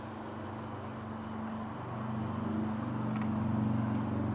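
A motor vehicle's engine running with a steady low hum that grows gradually louder.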